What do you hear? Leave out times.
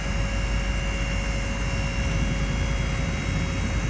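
Electric hydraulic pump of a dump hoist running with a steady whine over a low rumble.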